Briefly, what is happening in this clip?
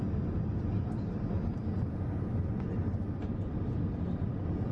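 Jet airliner cabin noise in flight: the steady low rush and hum of the engines and airflow. It drops out briefly a few times.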